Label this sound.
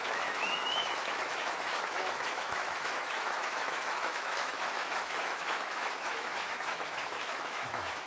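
applause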